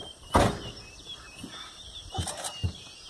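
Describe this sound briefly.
Birds chirping in the forest, a steady patter of small high calls, over a series of sharp clicks and knocks.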